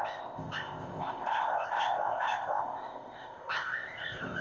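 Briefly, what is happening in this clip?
A large dog barking loudly and over and over, in quick runs of barks that go on almost without a break, close by in a reverberant hall.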